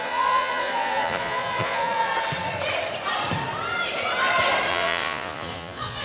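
Volleyball rally on an indoor court: sneakers squeaking on the floor and several sharp hits of the ball, ringing in a large hall.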